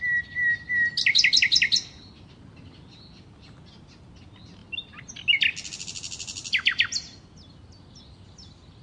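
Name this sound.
bird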